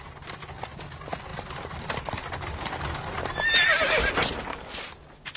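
Horse hooves clip-clopping, with a horse neighing once about three and a half seconds in.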